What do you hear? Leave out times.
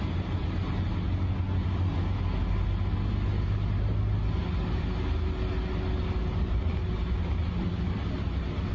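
Cabin running noise of an Isuzu Erga 2KG-LV290N3 city bus driving between stops: a steady low drone from its four-cylinder diesel engine, with road noise.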